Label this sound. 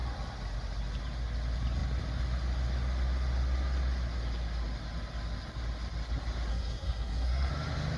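truck engine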